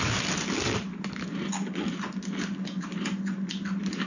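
A person chewing a mouthful of cereal and milk, a run of small irregular crunches, over a steady low hum.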